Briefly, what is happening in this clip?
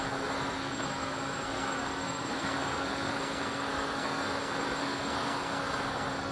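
Electric motor and pusher propeller of a Multiplex EasyStar 2 model glider in flight, a steady hum over rushing air from the onboard camera. The pitch steps slightly up and down a few times as the throttle changes.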